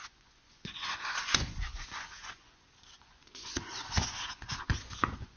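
Paper page of a hardcover picture book being turned by hand: two spells of rustling and sliding paper with small clicks and taps as the page is handled and laid flat.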